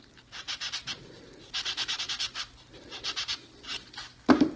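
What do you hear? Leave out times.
Small turned wooden top being hand-sanded against a sanding block.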